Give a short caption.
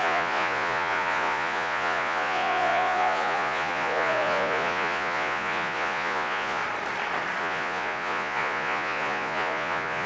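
Audience applauding steadily.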